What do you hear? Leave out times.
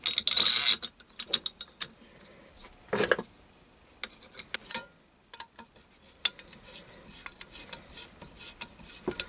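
Metal parts of a lathe milling slide and its bracket plate clinking, scraping and rattling as they are handled and fitted, in several short bursts with scattered clicks between.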